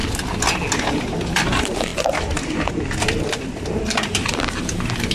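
Scattered light clicks and rustles of paper seals being handled and stuck onto a metal door, over steady low background noise.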